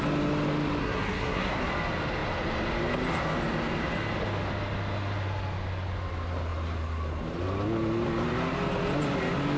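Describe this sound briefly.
Can-Am Maverick X3 UTV engine driving a trail, its pitch rising and falling with the throttle.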